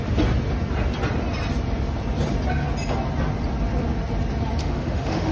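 Steady low rumble of a busy buffet restaurant, with scattered light clicks and clatter.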